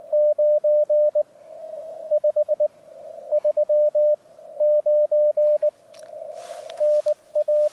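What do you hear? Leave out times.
Morse code (CW) from an amateur radio transceiver's speaker: a single tone just under 600 Hz keyed on and off in dots and dashes at about 15 words per minute.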